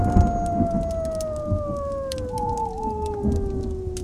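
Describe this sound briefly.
Wolves howling in a night ambience: long howls that rise quickly and slide slowly down in pitch, coming in three waves, often two voices together. Short higher calls come in between, over a low rumble and scattered clicks.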